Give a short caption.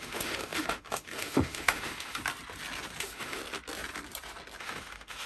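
Inflated latex twisting balloons being squeezed, pulled through and knotted.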